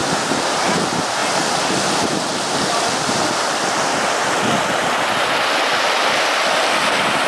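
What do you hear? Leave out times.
Steady rush of canal water pouring over a weir and churning below it, with gusts of wind buffeting the microphone.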